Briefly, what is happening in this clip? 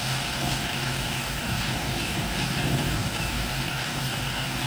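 CoreXY 3D printer printing: its stepper motors sing in steady tones that jump in pitch as the print head changes moves, over a steady hum.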